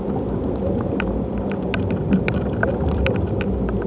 contact microphones in a dead tree trunk
Lithuania, 3 March 2018